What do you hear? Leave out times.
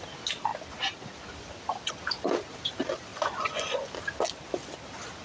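Someone eating, chewing and biting food, heard as scattered small crunches and clicks at an uneven pace.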